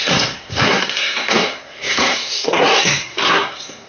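Mostly quiet, with a handful of faint, short knocks and scuffs from suspension parts being handled and set down on a concrete garage floor; the loudest come near three seconds in.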